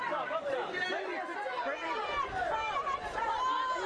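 Press photographers' voices calling out at once, a steady crowd of overlapping shouts and chatter.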